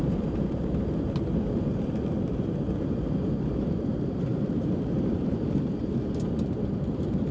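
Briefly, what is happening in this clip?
Airbus A319 cabin noise during the takeoff roll and liftoff, heard from a seat over the wing: the engines at takeoff thrust give a steady, deep, even rush of noise.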